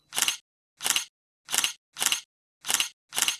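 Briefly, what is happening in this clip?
DSLR camera firing a series of shots: a short autofocus confirmation beep.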